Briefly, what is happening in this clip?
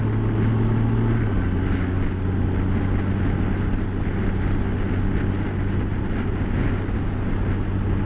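Honda Gold Wing's flat-six engine running steadily at road speed, mixed with wind rush.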